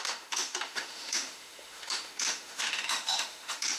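An irregular series of sharp plastic clicks and knocks as the front control panel of an HP LaserJet Pro 400 color printer is pulled and worked against its housing; it will not come free because a hidden screw still holds it.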